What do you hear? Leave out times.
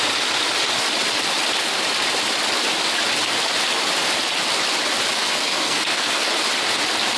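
Heavy tropical downpour: rain falling hard and steadily on lawn, leaves and concrete, an even hiss of countless drops that holds at one level throughout.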